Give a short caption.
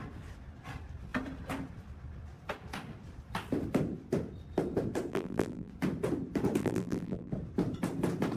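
Two rubber mallets tapping a large ceramic floor tile to bed it into the wet mortar beneath.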